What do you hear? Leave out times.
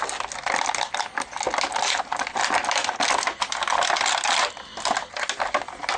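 Clear plastic blister tray crinkling and crackling as it is flexed and handled to work the action figure free.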